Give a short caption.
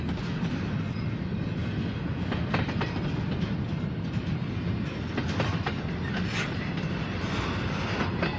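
Freight train cars rolling steadily past, their wheels clicking over the rail joints above a continuous rumble.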